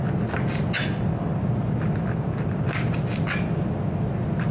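Kitchen knife slicing an orange on a plastic cutting board: a few sharp, spaced-out taps as the blade goes through the fruit and strikes the board, the strongest about a second in.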